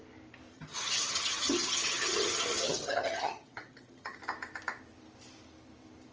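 Bathroom sink tap running for about two seconds, then shut off. A few short clicks and knocks follow.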